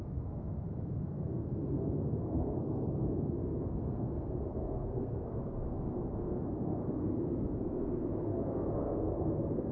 Herentalsebaan, Wommelgem, Belgium - Plane liftoff distance
recorded and created by Kevin Fret
with zoom H4N and a pair of AKG C1000S XY pattern 120° trough